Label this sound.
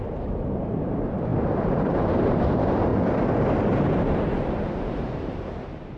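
pig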